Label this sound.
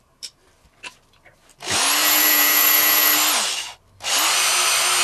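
power drill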